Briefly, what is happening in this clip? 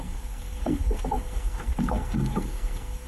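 Water lapping against the hull of a drifting boat.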